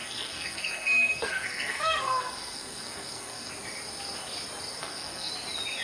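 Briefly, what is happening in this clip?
Birds calling in scattered short whistled notes and quick downward-sliding calls over a steady high-pitched insect drone with a fast pulse.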